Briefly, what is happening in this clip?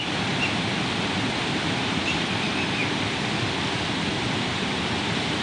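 Floodwater released through a dam's lifted gates, rushing and churning down the spillway channel in a loud, steady rush.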